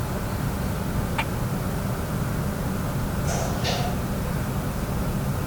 lemmer, vuurtorenweg: marina - the city, the country & me: marina berth
mechanical (hydraulic?) noise of a concrete factory (diagonally opposite) with echo
the city, the country & me: june 20, 2011
Lemmer, The Netherlands, 20 June